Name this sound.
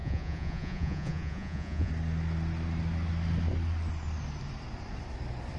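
vehicle engine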